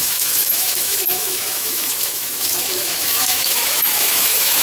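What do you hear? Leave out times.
Stuffed brinjal curry sizzling and spitting with small crackles in a hot oiled pan as it is stirred with a wooden spatula.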